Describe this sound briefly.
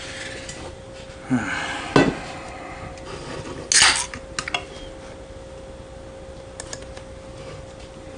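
Drinks can, cup-noodle cup and chopsticks handled and set down on a desk: scattered knocks, clicks and clatters over a faint steady hum.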